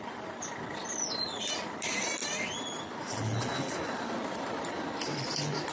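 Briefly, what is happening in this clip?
Urban street ambience: a steady wash of traffic noise.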